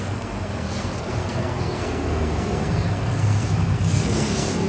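Wooden spoon stirring broth in a steel stockpot, with a few brief scrapes, over a low steady rumble that grows louder about two and a half seconds in.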